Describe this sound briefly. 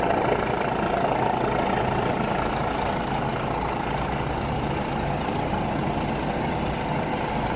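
Medical helicopter's engine and rotor running steadily overhead as it comes in to land.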